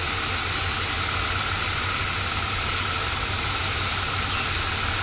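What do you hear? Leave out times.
Diesel locomotive engine idling.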